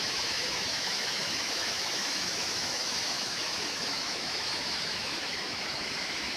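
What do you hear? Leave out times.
Small waterfall cascading over rocks: a steady rush of water.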